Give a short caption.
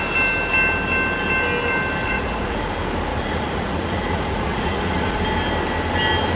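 Norfolk Southern diesel freight locomotive's air horn sounding as the train approaches.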